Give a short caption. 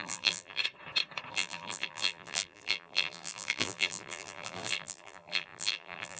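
Glass marbles rolling down a carved wooden wave track and clicking against the wood and against one another as they pile up in its hollows.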